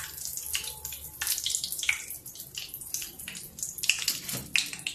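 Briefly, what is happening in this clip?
Breaded kababs frying in shallow hot oil.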